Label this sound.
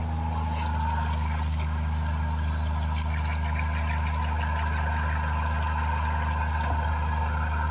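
running water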